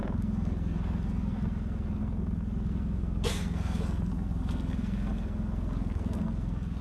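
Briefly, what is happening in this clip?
A small boat's motor running steadily, with water washing along the hull.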